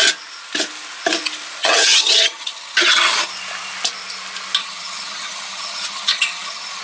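Metal spoon scraping and scooping through freshly dum-cooked chicken biryani in a wide metal pot: several short scrapes in the first few seconds, then lighter clinks of the spoon against the pot. A low steady hum comes in about three seconds in.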